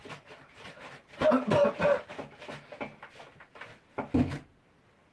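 Sugar poured and shaken from a container into a steaming pot, a run of small rattling taps, with a man's voice briefly about a third of the way in and a sharp knock about three-quarters through.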